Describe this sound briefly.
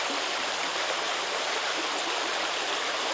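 A creek flowing, a steady, even rush of water.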